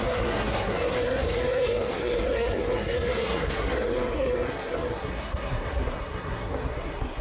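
Twin CFM LEAP-1C turbofan engines of a COMAC C919 airliner passing overhead: a steady jet rumble with a droning tone that slowly falls in pitch as the aircraft moves away.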